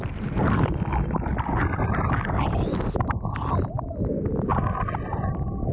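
Whitewater rushing and spray splashing over a tandem sit-on-top kayak as it rides a breaking wave, with heavy wind buffeting on the microphone.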